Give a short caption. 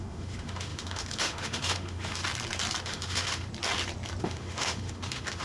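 Small clear plastic parts bag crinkling as it is handled and opened, in irregular crackles, with a steady low hum underneath.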